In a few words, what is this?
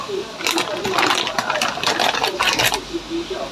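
dry noodles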